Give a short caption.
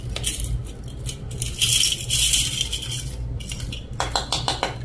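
Slime being handled and worked by hand.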